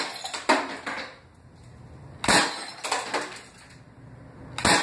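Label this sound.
BB pistol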